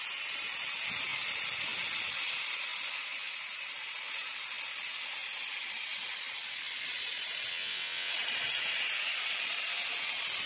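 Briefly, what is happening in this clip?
Handheld dustless suction sandblaster blasting steel grit against rusted steel, a steady loud hiss as the rust is stripped and the grit is sucked back through the recovery hose.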